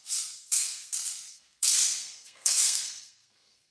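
Steel longsword blades clashing in a quick exchange: about five sharp metallic strikes in under three seconds, each ringing briefly.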